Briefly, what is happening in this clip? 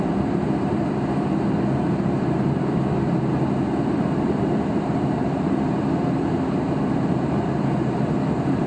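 Steady drone of an aircraft's engines and airflow heard inside the cockpit, with a few steady low hum tones.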